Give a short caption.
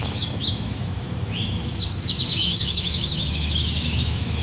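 Songbirds chirping.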